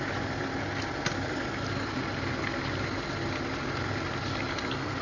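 Steady low rumble of a lit gas stove burner under a pot of simmering soup, with a couple of faint clicks about a second in.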